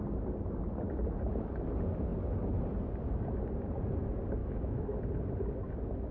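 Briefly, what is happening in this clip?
Underwater ambience: a steady low rumbling wash of noise.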